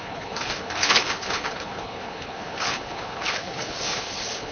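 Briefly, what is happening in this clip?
Baking parchment rustling and rubbing as hands roll a sponge cake up in it, in several short bursts.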